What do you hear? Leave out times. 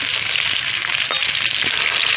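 Garlic and onions sautéing in hot cooking oil in a pan: a steady sizzle, with frequent clicks and scrapes of a spatula stirring against the pan.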